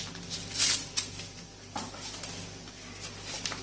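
Small paper sachet of vanilla sugar being handled and opened over a blender jar: faint paper rustling with a few light clicks.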